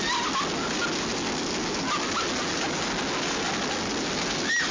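Hail and heavy rain pounding down outside, a loud, steady, dense noise.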